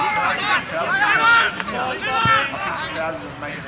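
Men's voices shouting and calling across an open football field during play, with a single dull thud about two and a half seconds in.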